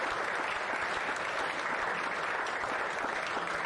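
An audience applauding: steady, dense clapping from many people.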